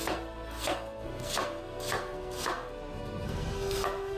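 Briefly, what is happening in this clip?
A kitchen knife cutting down through a halved onion onto a wooden cutting board.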